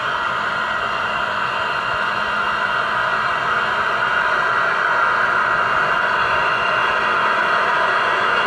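Sound unit of a G scale BNSF Dash 9 model locomotive giving a steady dynamic-brake fan hiss with a faint whine as the train runs downgrade, growing louder as it comes toward the microphone.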